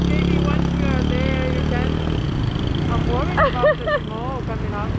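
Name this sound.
motorbike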